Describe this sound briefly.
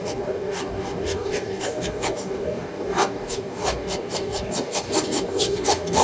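Pencil scratching on paper in many short, quick strokes as hair is sketched from the roots outward.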